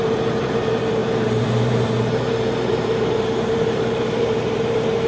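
Case 570ST backhoe loader running steadily while its backhoe arm works: an even engine drone with a constant mid-pitched whine over it. The low engine note swells briefly about one and a half seconds in.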